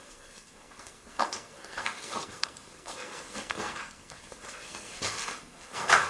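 Irregular soft knocks and scuffs of people moving about and handling the camera in a small bare room, with the loudest bump near the end.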